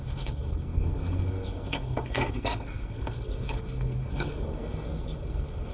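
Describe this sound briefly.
Utility knife scraping and cutting through the bottoms of thin plastic cups, with scattered light clicks and taps as the cups are handled and set down on a stone countertop.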